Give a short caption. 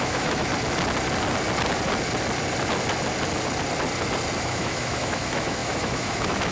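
Motorcycle-and-sidecar engine running under way at a steady road speed, with wind noise on the microphone.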